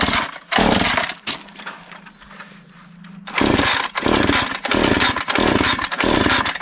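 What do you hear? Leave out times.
Two-stroke chainsaw being pull-started, its engine firing in short bursts that cut out again rather than running steadily.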